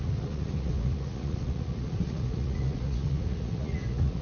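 Steady low hum and rumble inside an E2-class tram while it stands still, with a faint steady high whine over it.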